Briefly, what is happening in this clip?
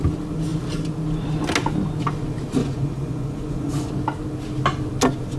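Glass jars and plastic food containers clinking and knocking against refrigerator shelves as they are taken out one by one, over a low steady hum.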